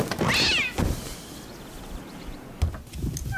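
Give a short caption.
A domestic cat meowing a few short times, among scattered thumps and knocks.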